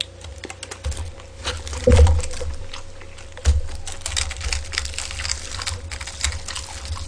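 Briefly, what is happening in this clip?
Close-up crackling and clicking from fried chicken being eaten and handled, with pieces picked through in a paper-lined takeaway box.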